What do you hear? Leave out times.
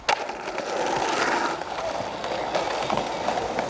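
Skateboard wheels rolling over rough concrete, with sharp clacks of the board hitting the ground from tricks.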